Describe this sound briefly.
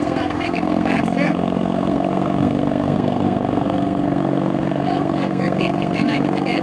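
Single-seat gyrocopter's engine running steadily at low speed.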